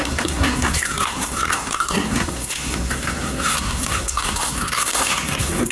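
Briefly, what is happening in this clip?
Hard coloured ice being bitten and crunched between the teeth close to the microphone: a dense, continuous run of crackling crunches.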